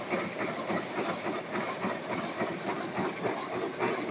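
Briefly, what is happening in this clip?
Shuttleless rapier loom with a dobby head running at speed, weaving cotton grey cloth: a loud, fast, even mechanical clatter with a hissing rattle.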